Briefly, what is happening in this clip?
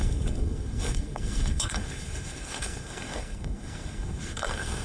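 Titanium pot lid lifted off a camping pot of water and handled.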